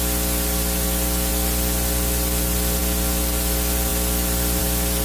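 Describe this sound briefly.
Steady electrical mains hum with hiss, unchanging: the sound system's own noise, with no singing or other sound over it.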